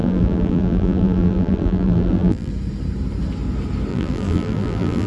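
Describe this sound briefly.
Steady low mechanical hum, like building machinery or ventilation.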